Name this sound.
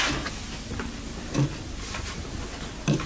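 toy lizards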